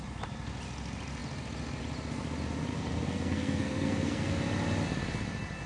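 1942 Harley-Davidson WLA's 738cc flathead V-twin running as the motorcycle approaches. The revs climb for a couple of seconds, then drop off about five seconds in.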